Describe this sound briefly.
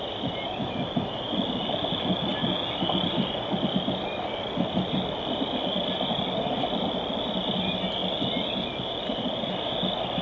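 Outdoor stadium ambience: a steady high chirring of crickets over a low murmur of the crowd in the stands.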